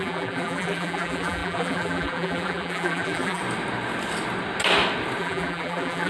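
Plastic film wrapped around a stack of nested clear plastic containers being cut open and peeled by hand, with one sharp crack of plastic about four and a half seconds in, over a steady background hiss.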